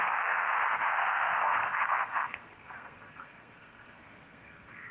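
Hiss of static on an open amateur-radio voice channel, squeezed into a narrow telephone-like band, with no one speaking. About two and a half seconds in it cuts off suddenly, leaving only a faint hiss.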